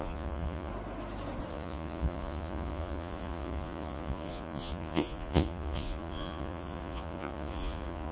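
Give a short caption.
Pencil scratching on paper as it draws and shades, over a low steady hum.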